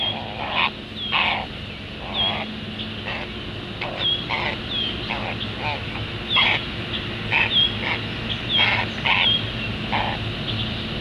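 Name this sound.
heron chicks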